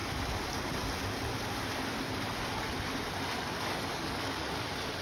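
Water gushing steadily from the mouth of a tube water slide and splashing into the pool.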